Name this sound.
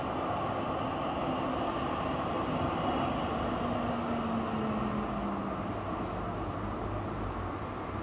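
recorded music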